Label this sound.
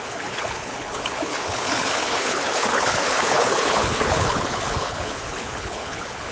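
ocean waves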